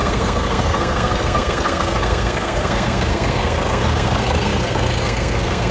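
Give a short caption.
2016 Hyundai Sonata's engine idling steadily.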